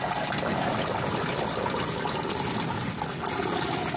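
A stream of water pouring steadily into a pot around lidded glass jars, splashing as the water bath fills. The pouring stops right at the end.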